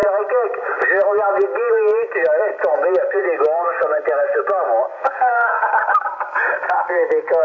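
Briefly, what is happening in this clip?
A distant station's voice received in upper sideband on a Yaesu FT-450 transceiver tuned to CB channel 27, narrow and tinny, talking without a break and hard to make out.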